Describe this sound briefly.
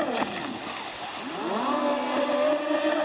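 Twin brushless electric motors of a large RC speedboat running at speed, a steady high whine with water hiss from the hull.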